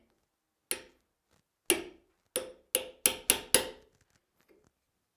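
A hammer tapping a steel punch into the end grain of a square hickory billet, marking its centre for mounting on the lathe. About eight sharp taps with a short metallic ring, about a second apart at first, then quickening to about three a second near the end.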